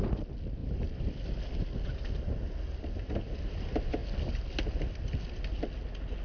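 Wind buffeting the microphone aboard a fishing boat at sea, a steady low rumble, with a few short clicks and squeaks scattered through it.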